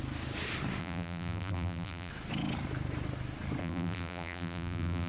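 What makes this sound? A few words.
cat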